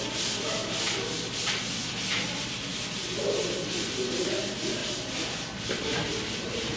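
Board duster wiping a chalkboard clean in quick repeated rubbing strokes, which stop near the end.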